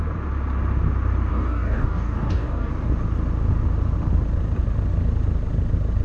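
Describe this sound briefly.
Exhaust of a Peugeot 208 GTi's 1.6-litre turbocharged four-cylinder, the rear silencer removed and replaced by a straight pipe.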